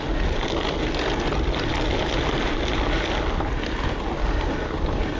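Gravel bike rolling over loose gravel: tyres crunching and rattling over stones, with many small clicks. Wind buffets the microphone, adding a steady low rumble.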